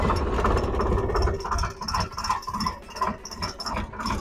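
Diesel tractor engine running as the tractor drags a rear-mounted cotton-stalk uprooting bar through the cotton plants, with rattling and clicking from the implement and stalks.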